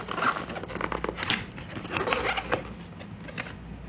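White cardboard box being opened by hand: the lid lifted and the flaps folded back, with card scraping and rustling and a few sharp taps.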